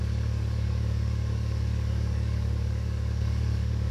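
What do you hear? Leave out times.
Honda Civic Type R FK8's turbocharged 2.0-litre four-cylinder cold-starting through a Kakimoto Racing Regu.06&R exhaust.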